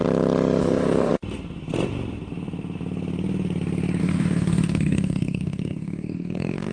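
Harley-Davidson Dyna Super Glide's V-twin engine with Vance & Hines mufflers running as the bike pulls away. It cuts off abruptly about 1.1 s in. After a brief knock, a motorcycle engine runs on and rises in pitch near the end.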